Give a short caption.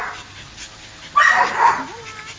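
Samoyed barking in short bursts.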